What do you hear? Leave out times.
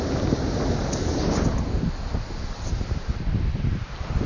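Wind buffeting the microphone over ocean surf on a beach: a loud, rough, uneven rushing, heaviest in the low end.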